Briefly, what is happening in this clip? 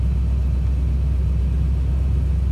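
A few light clicks and knocks.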